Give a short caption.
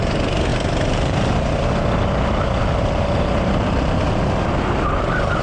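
Go-kart engine running hard through a lap, its pitch rising and falling again and again as the kart accelerates out of corners and slows into them. It sits over a constant low rumble.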